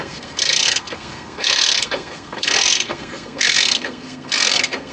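Socket ratchet clicking on its return strokes, five short bursts about a second apart, as it backs out an already-loosened triple-square bolt on the engine undershield.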